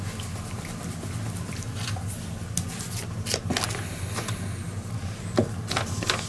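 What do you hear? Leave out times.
Scattered faint clicks and taps of small objects being handled on a tabletop, over a steady low room hum.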